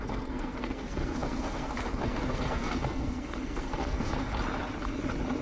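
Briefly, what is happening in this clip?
Mountain bike ridden along a dirt trail: steady tyre and trail noise with rattling knocks from the bike over bumps, and a heavy rumble of wind on the microphone.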